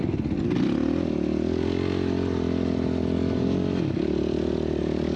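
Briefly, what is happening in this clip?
Sport ATV engine running hard while riding. Its pitch rises and falls with the throttle for most of the first two-thirds.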